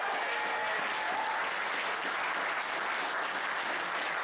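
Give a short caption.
Audience applauding.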